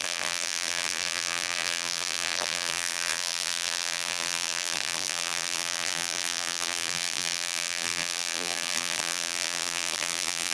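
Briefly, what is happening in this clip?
Kale and yellow squash patties sizzling steadily in avocado oil in a frying pan over medium-low heat, with scattered clicks and scrapes of a spatula against the pan as they are turned.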